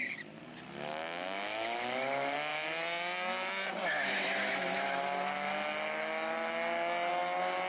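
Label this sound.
race car engine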